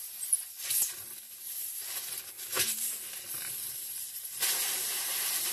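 Air hissing out of a punctured car tire around a tire-plug reamer worked in and out of the hole, with a few small clicks. The hiss gets louder and steadier about four and a half seconds in.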